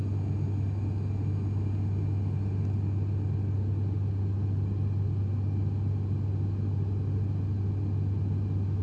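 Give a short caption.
An ATR 72-500's Pratt & Whitney PW127 turboprop engines and propellers heard from inside the cabin: a loud, steady, unchanging drone with a strong low hum.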